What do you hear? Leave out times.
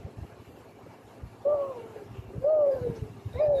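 A person's voice.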